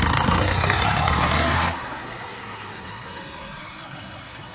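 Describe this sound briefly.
Diesel engines of modified John Deere tractors revving hard in several short runs, the engine note climbing steeply as each tractor accelerates. A high whistle falls away after the first burst, and the sound breaks off abruptly between runs.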